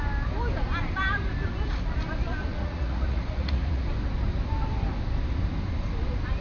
Taipei Botanical Garden - Chat
Group chat between foreign caregivers, Sony Pcm D50+ Soundman OKM II